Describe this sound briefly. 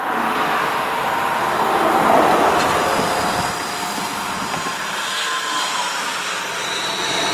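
Diesel-hauled freight train approaching.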